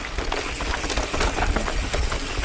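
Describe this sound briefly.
Mountain bike clattering down a rocky trail: tyres crunching over rock and the frame rattling, with many quick clicks and knocks over a steady low rumble.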